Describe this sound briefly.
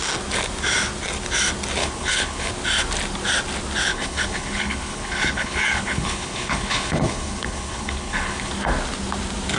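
Kitchen knife sawing through a baked, crisp-crusted chocolate biscuit sheet.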